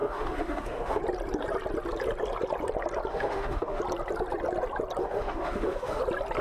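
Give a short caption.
River water heard underwater through a hydrophone: a steady, dense rushing and bubbling of flowing water, with a constant low hum beneath.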